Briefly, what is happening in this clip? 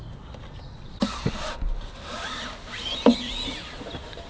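Plastic casing of a wall-mounted EV charger being unscrewed and pried off by hand: rubbing and scraping of hard plastic with scattered sharp clicks and snaps.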